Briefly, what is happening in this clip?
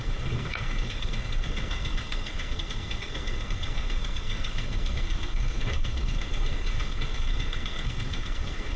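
A small engine ticking over steadily at idle under a low rumble, with a few sharp clicks.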